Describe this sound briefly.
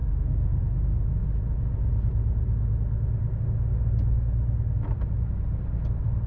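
Steady low engine and road rumble inside a truck's cab while driving.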